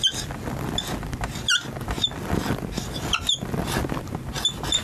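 Dry-erase marker squeaking against a whiteboard in a string of short, high squeals, one for each stroke as a word is written out.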